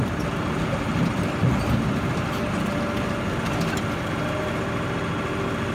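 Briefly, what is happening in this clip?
Heavy dump truck running steadily under load, its engine hum broken by several sharp knocks and rattles.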